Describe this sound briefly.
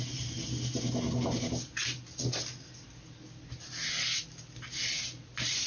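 A thick Lyra Woody crayon scribbling on textured mixed-media paper makes a steady, faint scratchy rubbing.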